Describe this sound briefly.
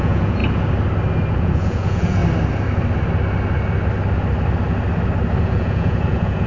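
Heavy trucks' diesel engines running in slow stop-and-go traffic, heard from inside a vehicle cab as a steady low hum.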